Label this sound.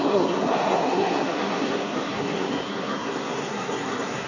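ambient noise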